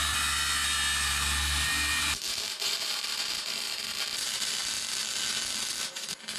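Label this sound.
welder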